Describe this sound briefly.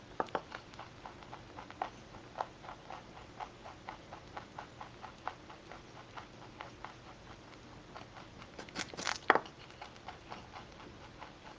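Mini rex rabbit chewing baby carrots: a quick, steady run of small crunching clicks.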